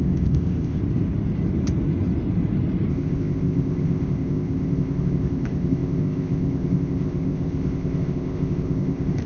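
Steady low rumble of airliner cabin noise, jet engines and rushing air heard from inside the cabin at a window seat, with a few faint clicks.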